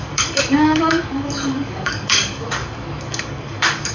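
Metal spoon clinking and scraping against a ceramic bowl while eating noodles, a few sharp clinks with the loudest about two seconds in. A brief hummed voice sound comes near the start.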